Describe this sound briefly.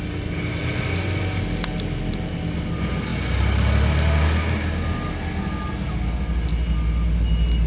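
Road roller's diesel engine rumbling steadily while its reversing alarm beeps at an even pace.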